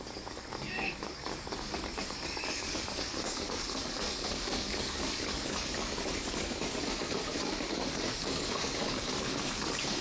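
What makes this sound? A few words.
horse hooves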